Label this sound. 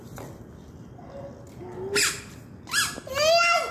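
squeaky shoes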